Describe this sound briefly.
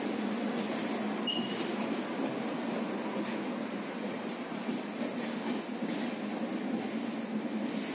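Express train's passenger coaches running through a station without stopping: a steady, dense rumble and rattle of wheels on rail.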